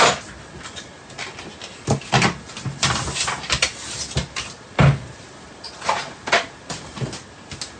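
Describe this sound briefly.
Clear acrylic cutting plates from a die-cutting machine being lifted apart and set down on a work mat: a scatter of light plastic clicks and knocks.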